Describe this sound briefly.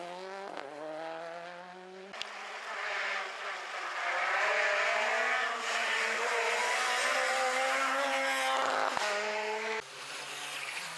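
Rally car engines, a Citroën C3 R5 among them, revving hard through tight bends, their pitch climbing and dropping with each gear change as several cars pass in turn.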